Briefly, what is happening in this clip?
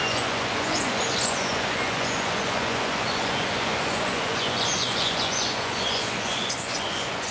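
Birds chirping and calling with short high notes over a steady rushing background noise.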